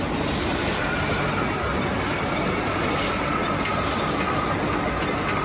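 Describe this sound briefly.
Rotary cube-pressing machine running.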